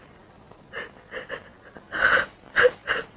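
A woman's short, breathy gasps in an irregular series of about seven, growing stronger in the second half, as she breaks down sobbing.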